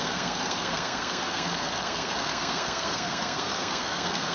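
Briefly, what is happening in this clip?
Steady rain pattering on an umbrella canopy.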